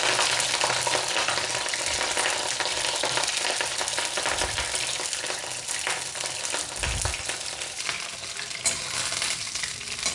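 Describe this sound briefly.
Cauliflower florets frying in hot oil in a kadhai.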